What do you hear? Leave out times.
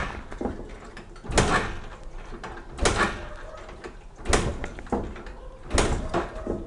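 A motorcycle engine being kicked over again and again with its kick-starter for a compression test: spark plug out, compression gauge in the plug hole, the engine turning over without firing.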